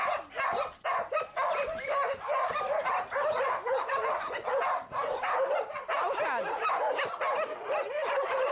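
Several dogs barking at once, their high barks overlapping in a continuous chorus with no break.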